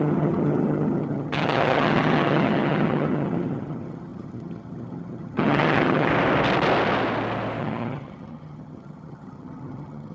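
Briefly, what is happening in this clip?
Aerial bombs exploding in a series of heavy blasts.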